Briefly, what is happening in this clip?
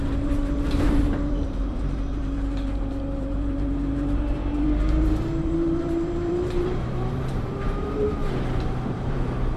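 Bus engine heard from inside the bus: idling steadily.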